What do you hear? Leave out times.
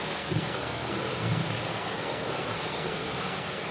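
Several high-pressure washer wands spraying water against a John Deere 9670 STS combine's body and tyres: a steady loud hiss of spray.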